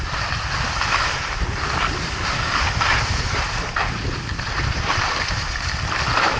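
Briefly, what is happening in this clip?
Skis scraping and hissing over hard-packed snow during a downhill run, the scrape swelling and easing in irregular surges. Heavy wind rumble on the microphone from the skier's speed runs underneath.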